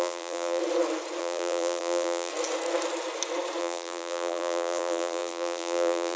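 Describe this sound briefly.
Many wasps trapped inside a plastic wasp trap, buzzing in a steady, dense drone. The sound is picked up through a contact microphone clipped to the trap, with scattered light ticks of wasps striking the plastic.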